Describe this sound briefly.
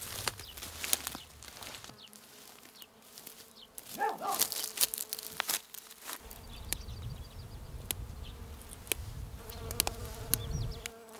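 Insects buzzing steadily.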